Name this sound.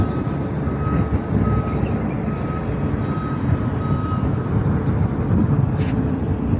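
reversing alarm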